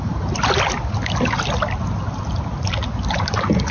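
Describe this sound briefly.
Water lapping and splashing lightly around a model RC yacht, in small irregular sloshes over a steady low rumble.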